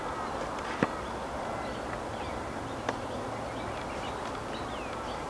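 Many birds chirping and whistling in short calls over a steady background hiss, with two sharp clicks, one about a second in and a fainter one about three seconds in.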